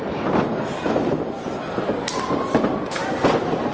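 Wrestlers' bodies slamming onto the ring canvas: about half a dozen sharp thuds and slaps in quick succession, over steady crowd noise.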